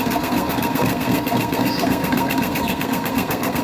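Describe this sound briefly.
Embroidery machine stitching lettering into a terry face washer: a rapid, even rattle of needle strokes over a steady motor whine that shifts slightly in pitch as the hoop moves.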